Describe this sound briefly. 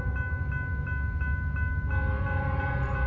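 Horn of an approaching BNSF-led freight train sounding a multi-note chord.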